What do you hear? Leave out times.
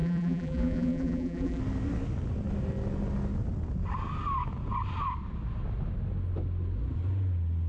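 BMW E30 rally car's engine running.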